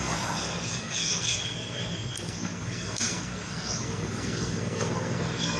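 Outdoor ambience with birds chirping in short calls, over a steady low hum. A single sharp click sounds a little past the middle.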